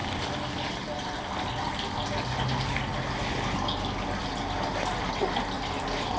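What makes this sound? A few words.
water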